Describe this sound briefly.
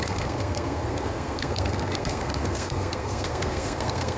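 Typing on a computer keyboard: irregular runs of keystroke clicks over a steady low hum.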